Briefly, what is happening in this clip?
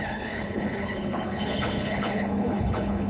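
Meat band saw cutting through a giant bagair catfish's head.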